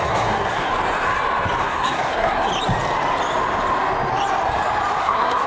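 Basketball game heard in a gymnasium: a steady murmur of crowd voices, with a few thuds of the basketball bouncing on the hardwood court.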